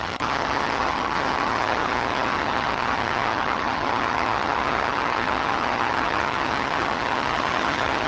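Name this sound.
police siren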